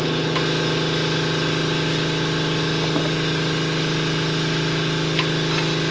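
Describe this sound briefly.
A steady low mechanical hum, unchanging in pitch.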